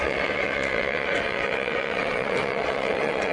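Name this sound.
model train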